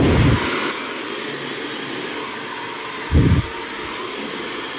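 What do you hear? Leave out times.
Hand-held hair blow dryer running steadily, with a few low thumps along the way.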